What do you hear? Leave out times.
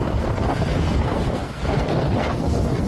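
Strong hurricane wind buffeting the phone's microphone in loud, irregular gusts, over choppy waves splashing against a rocky shoreline.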